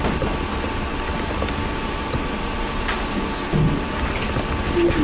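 Computer keyboard typing in irregular runs of quick keystrokes, over a faint steady hum.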